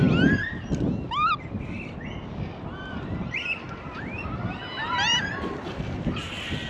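Japanese macaques giving many short coo calls, each an arching rise and fall in pitch, overlapping one another from several monkeys at once over a low murmur.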